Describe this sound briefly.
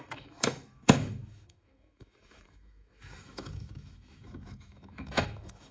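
Clicks and knocks from the metal-trimmed case of a Crown CRC 9950 briefcase radio cassette player as it is handled and its lid shut.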